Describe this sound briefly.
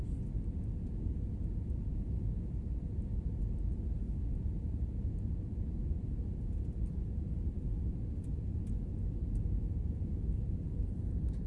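Steady low rumble of a jet airliner heard inside the cabin: engine and airflow noise, with a faint high whine that sinks slightly in pitch.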